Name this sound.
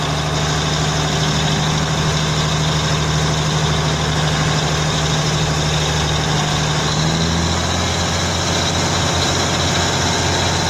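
diesel train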